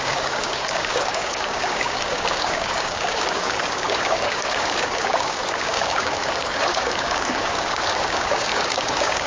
Boulder, CO, USA - slow water
Ice fishing on the south boulder creek
14 February 2013